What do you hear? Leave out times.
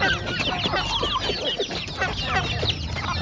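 A flock of hens and chicks clucking and peeping busily while they feed, a steady chatter of many short calls.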